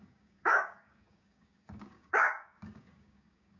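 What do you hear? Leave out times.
A small fluffy spitz-type dog barking.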